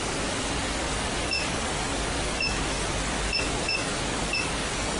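Short, identical key-press beeps from an Android car stereo's touchscreen as the number 10010 is dialed on its phone keypad: seven beeps, unevenly spaced over about five seconds, the last likely the call button. A faint steady hiss runs underneath.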